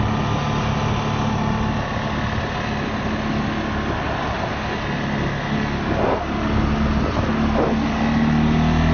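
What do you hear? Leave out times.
CFMOTO CFORCE 600 ATV's single-cylinder, liquid-cooled engine running steadily under way on a paved road.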